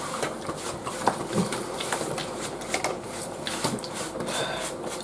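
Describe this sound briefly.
Fork scraping and clinking against a metal baking tray lined with baking paper, and fingers picking through nachos and toppings: a run of small clicks, taps and rustles.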